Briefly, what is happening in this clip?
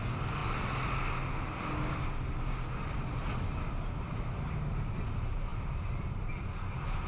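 Bus engine running and tyre and road noise heard from inside the moving bus, a steady loud rumble whose low engine note shifts a few times as the bus changes speed.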